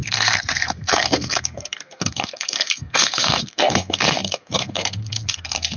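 Foil wrapper of a trading-card box topper crinkling and tearing as it is torn open by hand, a busy run of sharp crackles that stops shortly before the end.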